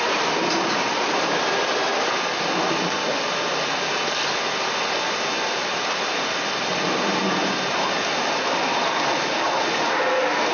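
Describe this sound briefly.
Automated palletizing machine running while it stretch-wraps a pallet of water jugs: a steady mechanical whir with a faint constant tone. A few short louder swells and occasional sharp clicks come from the machinery.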